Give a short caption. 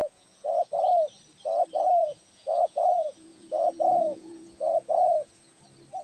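Spotted dove cooing.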